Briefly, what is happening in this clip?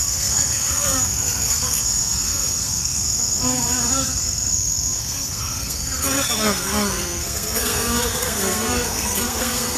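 Honeybees buzzing close up at a hive entrance, the wing buzz wavering in pitch as bees fly near.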